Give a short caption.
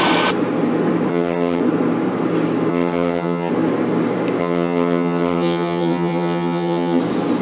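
Airbrush compressor running with a steady hum while the airbrush hisses.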